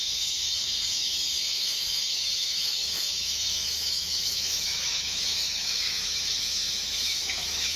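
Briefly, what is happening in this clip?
Gas brazing torch burning with a steady hiss, a thin high tone running through it.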